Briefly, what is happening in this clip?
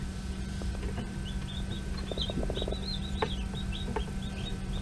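Newly hatched baby chicks peeping.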